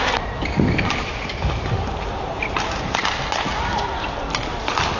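Badminton rackets hitting a shuttlecock in a rally: sharp cracks at irregular intervals, about seven in all, over the steady noise of the hall, with a thud of footwork about a second in.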